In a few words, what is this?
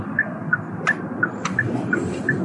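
turn signal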